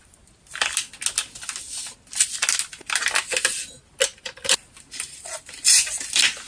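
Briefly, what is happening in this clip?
Light clicks and knocks of things being handled.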